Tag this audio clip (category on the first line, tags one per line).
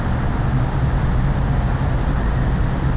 Soundscapes > Nature
artistic-intervention
Dendrophone
raspberry-pi
data-to-sound
sound-installation
phenological-recording
alice-holt-forest
field-recording
modified-soundscape
weather-data
natural-soundscape